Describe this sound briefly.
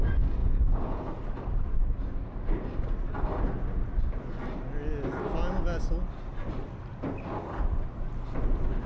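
Steady low drone from the engines of the tug pushing a passing Great Lakes barge, with gusts of wind on the microphone and indistinct voices.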